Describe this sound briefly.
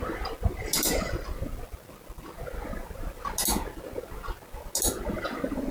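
Computer mouse button clicks, about six short sharp clicks spaced irregularly, over near-silent room tone.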